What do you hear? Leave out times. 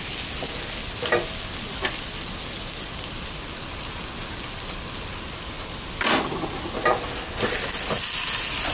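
Bacon-wrapped potato pieces sizzling loudly as they are laid on the hot ribbed plate of a Tristar contact grill.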